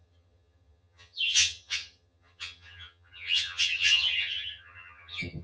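Budgerigars chirping and warbling: a few short chirps, then a longer run of chatter from about three and a half seconds in. A short low thump comes near the end.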